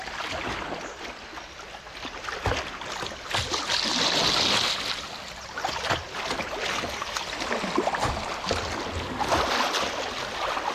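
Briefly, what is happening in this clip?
Kayak on a shallow river riffle: water rushing and splashing around the hull in uneven bursts, with a few dull thumps.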